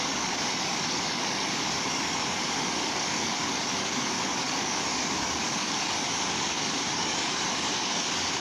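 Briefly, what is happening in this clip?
Waterfall cascading down sloping bare rock into a pool: a steady, unbroken rush of water.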